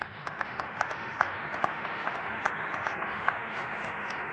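Large audience applauding, with a few sharp individual claps standing out over the steady clapping in the first few seconds.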